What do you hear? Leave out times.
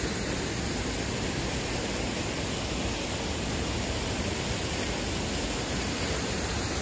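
Waterfall cascading into a rocky forest stream: a steady, loud, unbroken rush of falling and flowing water.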